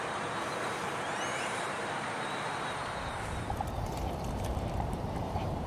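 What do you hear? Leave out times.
Steady outdoor background noise.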